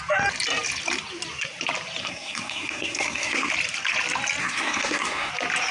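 Hot water poured from a steel bowl into mashed moong dal in a kadai, trickling and splashing, with a spoon clicking and scraping against the pan as the water is stirred in. A brief pitched call sounds at the very start.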